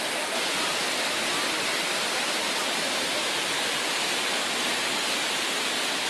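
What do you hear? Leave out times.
Large waterfall pouring down a rock face: a steady, loud rush of water.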